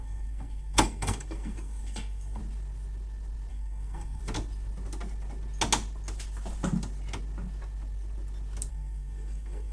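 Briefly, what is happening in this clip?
Irregular sharp clicks and taps of a screwdriver and hands working a screw into the internal chassis of a Canon MF216n laser printer.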